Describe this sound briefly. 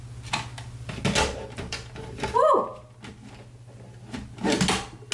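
Plastic food processor bowl and lid being handled as raw horseradish chunks are dropped in: scattered knocks and short rattling bursts.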